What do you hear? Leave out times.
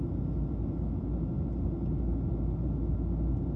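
Steady cabin noise of a Boeing 737-700 climbing through cloud, its CFM56-7B engines and the airflow heard from a window seat over the wing, the sound mostly low-pitched.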